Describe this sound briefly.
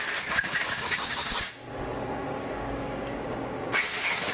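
Compressed-air blow gun hissing in five blasts.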